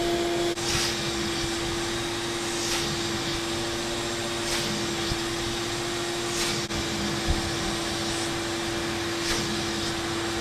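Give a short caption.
Vacuum cleaner running with a steady motor whine, its crevice nozzle scraping and sucking unevenly across a dusty foam air filter pad.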